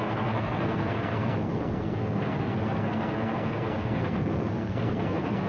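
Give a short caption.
Propeller aircraft engines droning steadily, with a few brief dips, heard through the narrow, muffled sound of an old film soundtrack.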